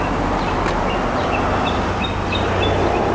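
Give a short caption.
Steady low rumble of an NJ Transit ALP-45DP dual-mode locomotive approaching from a distance under diesel power.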